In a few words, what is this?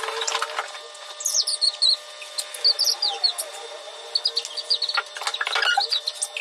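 birds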